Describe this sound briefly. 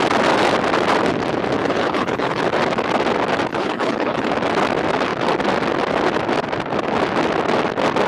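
Wind rushing over the microphone of a camera mounted on a Honda ST1300 touring motorcycle at riding speed, mixed with the bike's running and road noise.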